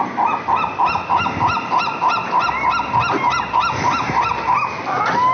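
Geese honking: a long, rapid run of honks, several a second, that stops shortly before the end.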